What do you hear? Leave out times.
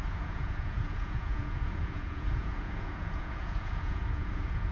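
Steady low rumble of a ship's machinery heard on deck.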